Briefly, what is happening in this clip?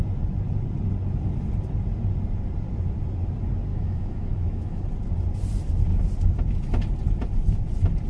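Car cabin noise while driving slowly over a gravel road.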